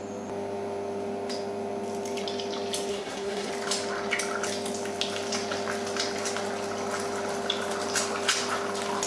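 Eggs frying in hot oil in a frying pan, sizzling and crackling with irregular pops that grow denser after the first few seconds. Under it, an induction hob hums with a steady tone from about half a second in.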